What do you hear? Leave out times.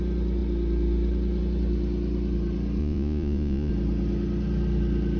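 1992 Acura NSX's mid-mounted 3.0-litre V6 idling steadily after a cold start.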